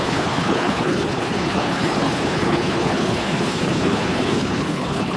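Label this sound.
background noise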